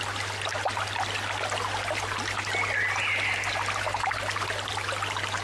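Water trickling and bubbling, with many small drips, over a steady low hum.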